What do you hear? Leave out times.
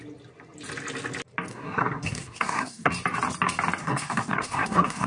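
Stone roller of a sil-batta rubbed back and forth on the flat grinding stone, crushing dry whole spices into garam masala.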